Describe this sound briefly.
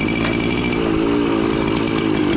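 Motorcycle engine running while riding along, its pitch rising and falling as the speed changes.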